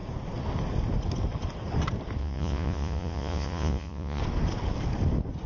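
Wind buffeting the handlebar-mounted GoPro on a Specialized Demo downhill mountain bike descending a dirt trail at speed, with a steady low rumble from the tyres and bike and a few light clicks and rattles.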